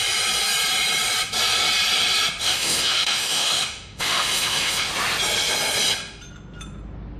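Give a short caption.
Compressed-air blow gun hissing in long blasts.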